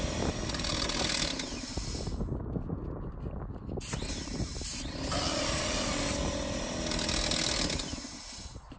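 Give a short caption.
Spray rig's engine-driven pump running steadily, with the hiss of cork coating spraying from the hose's gun.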